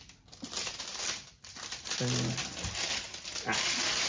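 Clear plastic shrink-wrap crinkling and rustling in irregular bursts as it is handled and pulled away from a cardboard box set.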